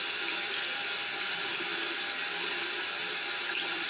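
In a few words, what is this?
water tap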